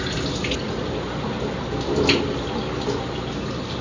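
Shower running steadily, the spray of water falling in a small bathroom, with one short sharp click a little over two seconds in.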